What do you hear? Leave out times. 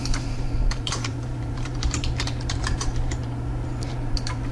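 Typing on a computer keyboard: scattered, irregular keystrokes and clicks over a steady low hum.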